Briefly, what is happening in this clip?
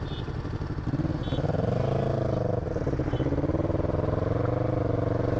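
Sport motorcycle engine pulling away and accelerating.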